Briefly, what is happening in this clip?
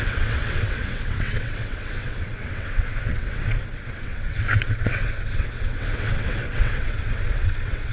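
Wind rumbling on the microphone of a camera worn by a rider going downhill, over the hiss of a board or skis sliding on snow.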